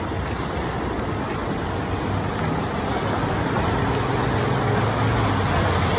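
Road traffic on a multi-lane city street: a steady low rumble of passing cars and trucks, slowly growing louder, with an engine hum strongest in the last few seconds.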